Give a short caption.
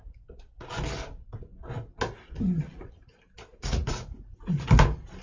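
A cardboard case being handled and opened by hand: irregular rubbing and scraping of cardboard.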